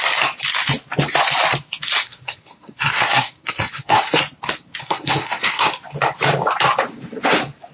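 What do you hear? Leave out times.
A cardboard trading-card box being opened and its foil-wrapped card packs pulled out and stacked: repeated bouts of tearing, rustling and crinkling, with short pauses between them.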